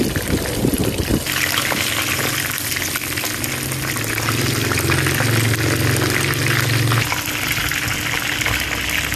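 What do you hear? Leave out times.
Chicken pieces deep-frying in hot oil in a wok, a steady sizzle, with the scrape and clink of a metal spatula against the wok now and then.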